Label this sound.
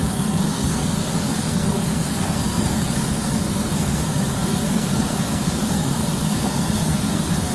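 steam locomotive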